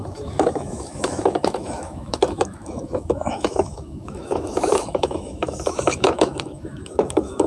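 Irregular clicks, knocks and scrapes of a pressure washer's rubber high-pressure hose and its metal end fitting being handled and uncoiled.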